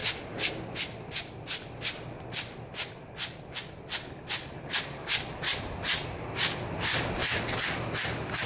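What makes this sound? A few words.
spray bottle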